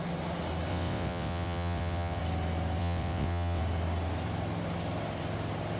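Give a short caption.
Heavy engines of concrete-placing machinery (a concrete mixer truck and a ride-on laser screed) running steadily.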